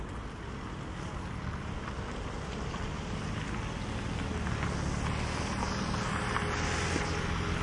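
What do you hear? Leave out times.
Outdoor traffic ambience: a steady low rumble.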